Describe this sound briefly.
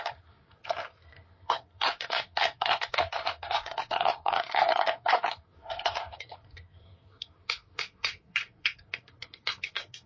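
Plastic toy fruits and vegetables being cut apart with a toy knife.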